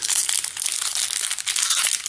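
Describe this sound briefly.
Foil wrapper of a Pokémon card booster pack crinkling as it is handled: a dense crackle of small clicks.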